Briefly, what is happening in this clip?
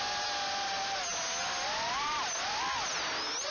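Onboard sound of a Diatone GT R349 HD quadcopter's brushless motors and propellers in flight: a high whine that rises and falls in pitch with every throttle change, over a steady rush of air.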